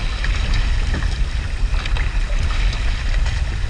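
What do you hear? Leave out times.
Rowing shell under way: a steady, uneven rumble of wind on the boat-mounted microphone over the wash of water along the hull, with occasional light knocks from the oars working in their oarlocks.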